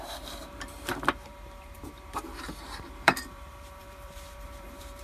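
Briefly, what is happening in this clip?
Handling sounds from objects moved about on a countertop: a few light knocks and rubs.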